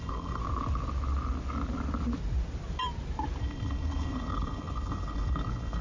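Tea poured from a kettle into a steel camping mug, a faint trickle whose pitch rises slightly as the mug fills. A brief clink about three seconds in, then a second mug being filled the same way.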